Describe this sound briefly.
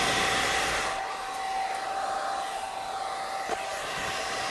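Handheld hair dryer blowing, its air noise swelling and dipping as it is moved around a long beard, with a steady whine from the motor underneath.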